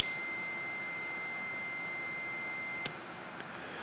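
A 2021 Ford Mustang Mach-E GT high-voltage battery positive contactor clicks closed when its 12-volt coil is energized. A multimeter's continuity tester then beeps steadily for about three seconds, the sign that the contacts are closed and carrying a connection. A second, softer click as the contactor opens ends the beep.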